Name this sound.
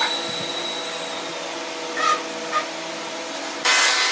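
drill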